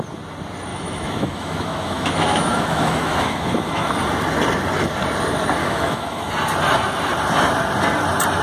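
Heavy diesel truck engines running, with steady road noise.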